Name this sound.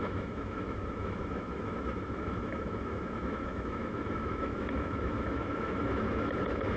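scooter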